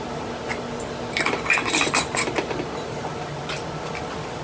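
Light clicks and clinks of a metal canning lid being set onto a glass mason jar and of items handled on a glass stovetop, most of them bunched about one and a half to two and a half seconds in.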